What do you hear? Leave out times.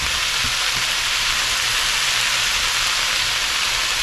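Carrots and bell peppers sizzling steadily as they sauté in a nonstick wok, with a spatula stirring and knocking against the pan.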